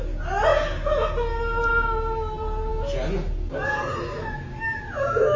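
A woman crying in grief: two long, drawn-out wailing sobs with a gasping breath between them about three seconds in.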